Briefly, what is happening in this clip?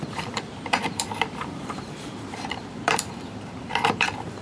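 An adjustable wrench turning the nut of a pulley-installer tool, pressing the pulley onto a GM 3800 power steering pump shaft. Scattered metal clicks and clinks of wrench on nut.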